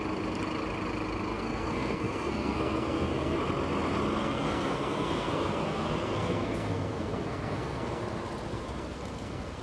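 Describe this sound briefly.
Fire engine running as it pulls out of its station onto the street.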